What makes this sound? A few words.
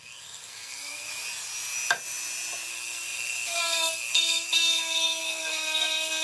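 rotary tool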